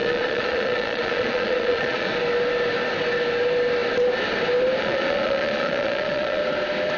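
Fell locomotive differential gearbox running on its test rig, driven by electric motors: a steady whine over mechanical noise. A click comes about four seconds in as the motor controller is turned, then the whine rises slowly in pitch as the speed is increased.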